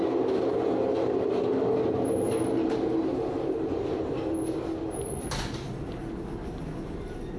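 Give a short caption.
Alaska Railroad passenger train running, heard from inside the cars: a steady rumble of wheels on rails.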